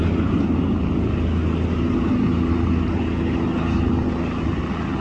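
A light four-bladed helicopter lifting off and climbing, its main rotor and engine running with a steady, loud chopping noise.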